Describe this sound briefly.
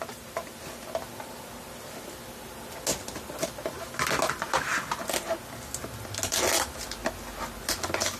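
Hands opening a Funko Mystery Minis blind box and its foil bag: a few separate clicks and taps of handling.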